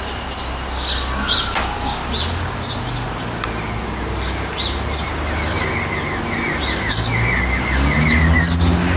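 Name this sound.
bird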